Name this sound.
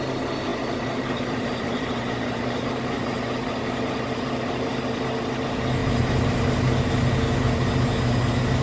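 truck warning beeper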